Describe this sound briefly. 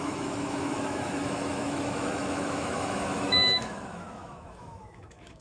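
eufy robot vacuum running on carpet with a steady motor hum.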